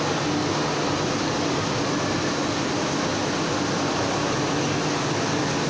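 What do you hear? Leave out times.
Extrusion coating lamination plant running steadily: a loud, unchanging mix of motor hum and rushing blower and roller noise.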